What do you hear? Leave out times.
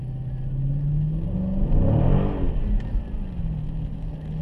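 Dodge Challenger's HEMI V8 accelerating.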